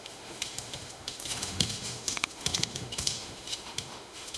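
Coton de Tulear puppies scampering and wrestling, their claws and paws making quick irregular clicks and taps on a tile floor and a plastic tray, busiest in the middle.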